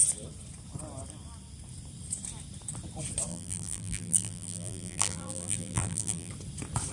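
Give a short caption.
Scattered sharp taps and footsteps of volleyball players on a hard outdoor court between rallies, with faint voices of players talking.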